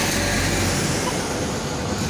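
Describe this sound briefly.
Street traffic.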